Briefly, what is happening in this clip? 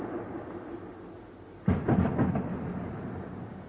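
Seven bursts of gunfire at night, each starting sharply and dying away in a long echo between buildings.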